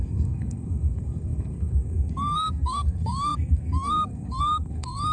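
Baby macaque giving six short, high coo calls in quick succession, each rising then falling in pitch, starting about halfway through, over a steady low rumble.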